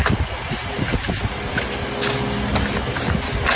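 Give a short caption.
A deck of cards being shuffled by hand: irregular soft slaps and flicks of cards against the stack.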